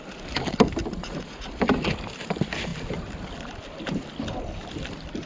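Irregular knocks and water splashes at the side of a plastic fishing kayak while a hooked fish is brought alongside.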